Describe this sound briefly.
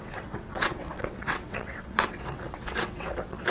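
Close-miked chewing of soft tofu and lightly stir-fried napa cabbage kimchi: a steady run of crisp, crackly crunches from the kimchi with wet mouth sounds, repeated bite after bite.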